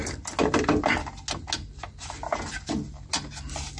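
Plastic actuator head of a three-port diverter valve being handled and pushed onto its valve body, giving irregular small clicks and knocks of plastic on metal.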